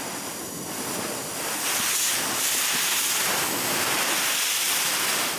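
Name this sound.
air compressor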